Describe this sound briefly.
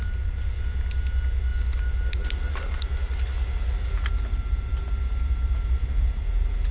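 Steady low rumble on the microphone.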